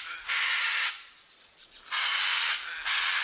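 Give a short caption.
Scarlet macaws screaming: loud, harsh, raspy squawks given several in quick succession, in runs broken by short pauses.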